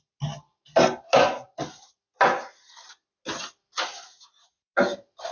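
Hand brush sweeping dirt off an old, very dirty window cornice in short scrubbing strokes, about ten strokes at an uneven pace.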